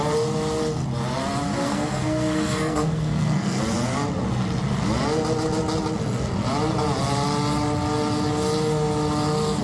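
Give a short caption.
Engines of several compact demolition derby cars revving hard at once, their pitches repeatedly climbing and dropping over one another above a steady rumble.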